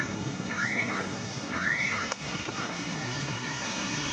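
Batter deep-frying in a wide pan of hot oil, a steady sizzle mixed with street traffic. Three rising-then-falling chirps about a second apart sound in the first two seconds, and a vehicle horn toots near the end.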